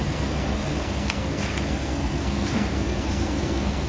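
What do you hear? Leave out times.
Meat sizzling and crackling on a tabletop barbecue grill over a steady low mechanical hum, with scattered small ticks.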